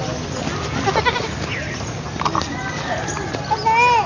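Village ambience: a goat bleats among faint, scattered voices, with a louder falling call near the end.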